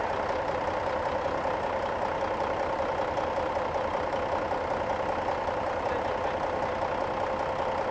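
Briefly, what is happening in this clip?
An engine running steadily at idle, an even drone with no change in speed.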